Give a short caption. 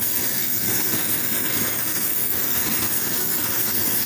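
The horn of a 3ES5K 'Ermak' electric locomotive sounds a single note.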